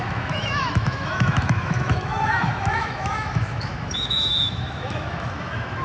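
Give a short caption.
Basketball game in a large indoor hall: a ball bouncing on the hardwood court amid scattered knocks, with players and spectators calling out.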